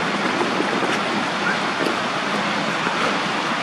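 Steady outdoor background hiss with no clear single source, marked by a few faint ticks.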